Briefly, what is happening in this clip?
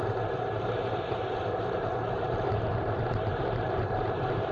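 Steady wind rush over the camera microphone, with tyre noise on asphalt, while riding a road bicycle.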